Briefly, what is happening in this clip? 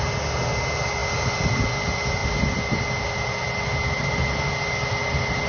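Small handheld heat gun running: a steady fan rush with a thin high whine, warming a vinyl decal to soften its adhesive.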